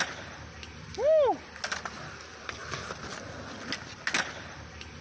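Skateboard popping and landing on concrete during flip tricks: a series of sharp wooden clacks, some in quick pairs. Twice, a short squeak that rises and then falls in pitch stands out as the loudest sound.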